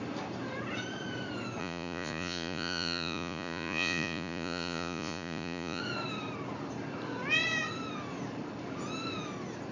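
Ragdoll kittens meowing repeatedly: about a dozen short, high-pitched mews, roughly one a second, each rising and then falling in pitch.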